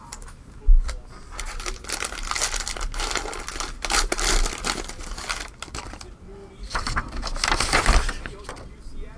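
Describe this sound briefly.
A cello pack of 2021 Panini Prestige football cards being torn open and crinkled by hand: several bursts of plastic wrapper tearing and crinkling.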